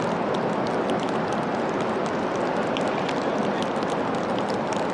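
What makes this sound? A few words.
ambience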